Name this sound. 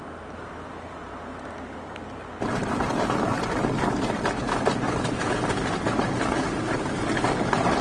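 traffic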